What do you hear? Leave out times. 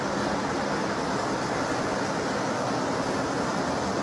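Machinery of a nonwoven needle-punching line running.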